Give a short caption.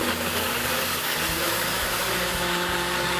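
Hamilton Beach professional blender running at high speed, blending a full jar of black sesame seeds, cooked rice and water into a sesame drink.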